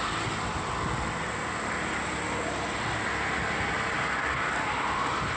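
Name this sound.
road traffic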